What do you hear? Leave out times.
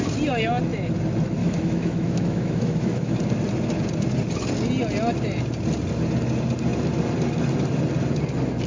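Steady drone of a moving road vehicle's engine and tyres heard from inside it, with indistinct voices talking under it.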